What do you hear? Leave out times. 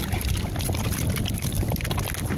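Plastic cookie pouch crinkling and rustling in irregular crackles as it is handled and pulled out of its heating pouch, over a steady low rumble.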